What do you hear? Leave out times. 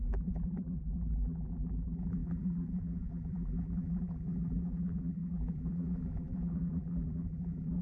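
Mountain bike rolling along a dirt singletrack trail, heard as a loud, steady low rumble on the ride-mounted camera's microphone, with a few sharp clicks and rattles now and then.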